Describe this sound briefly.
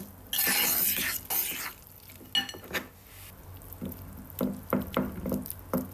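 Metal fork and spoon clinking and scraping against a ceramic bowl while stirring and scooping a thick grated-cheese and egg mixture.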